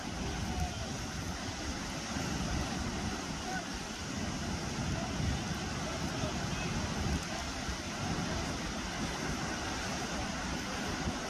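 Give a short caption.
Steady wash of surf breaking on the shore, with wind buffeting the microphone in a low, uneven rumble.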